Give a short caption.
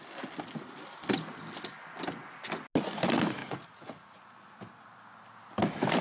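Stunt scooter knocking and clattering on concrete: about five short clusters of sharp knocks, the deck and wheels slapping down and rattling.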